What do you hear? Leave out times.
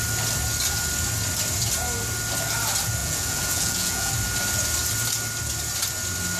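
Longline hooks sliding along a steel magazine rail and clicking and rattling as they are pulled off one by one while the line is set. Under it runs the steady low rumble of the boat's machinery, with a faint steady high whine.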